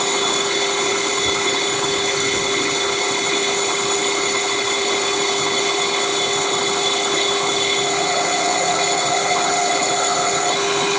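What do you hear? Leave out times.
Hafco AL320G metal lathe running steadily while turning down a round bar under carriage power feed: an even machine whine made of several held tones.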